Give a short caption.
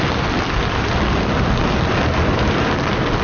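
Heavy rain, absolutely chucking it down, falling on a fabric fishing umbrella overhead: a steady, even hiss, with wind rumbling on the microphone underneath.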